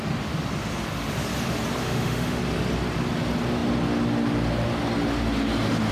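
Distant low rumble of a Boeing 737-800 airliner's CFM56-7B jet engines passing high overhead, with a steady hum that grows a little louder in the second half.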